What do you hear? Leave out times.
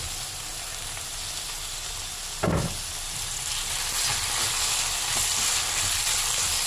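Diced onion and small pieces of chicken breast sizzling in oil in a frying pan while being stirred with a wooden spoon.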